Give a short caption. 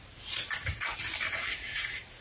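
Pieces of patterned paper and cardstock handled and laid down by hand.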